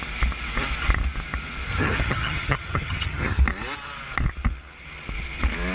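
2016 Yamaha YZ125's 125 cc two-stroke single-cylinder engine revving up and falling off again and again as the dirt bike is ridden along a dirt track, with sharp knocks scattered through it and a low rumble under it.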